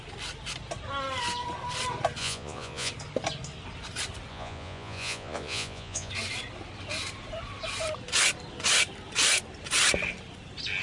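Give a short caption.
Julienne peeler rasping strips off a peeled green mango in quick strokes.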